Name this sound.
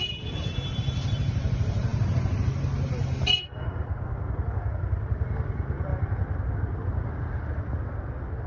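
street noise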